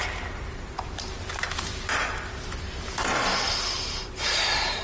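Corded desk telephone being handled: a few light clicks about a second in, then a louder clack and rustle about three seconds in as the handset is raised to the ear.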